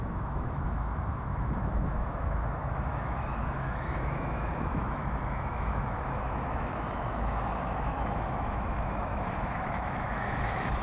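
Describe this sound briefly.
A small battery-powered RC car's electric motor, heard faintly at a distance, whining up and down in pitch as the car speeds up and slows, over a steady low rumble.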